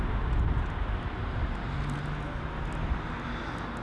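Outdoor background rumble of vehicle traffic, steady throughout, with a low engine hum for about a second in the middle.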